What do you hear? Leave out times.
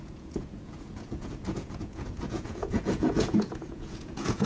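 Fingers scraping and rubbing at a pandoro's cardboard gift box while prying its top flap open.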